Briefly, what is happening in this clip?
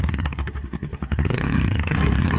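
Bajaj Pulsar 220's single-cylinder engine running through its stock silencer, with the dB killer still fitted before the modification. It idles, and the throttle is blipped again and again, each blip a quick rise and fall in pitch.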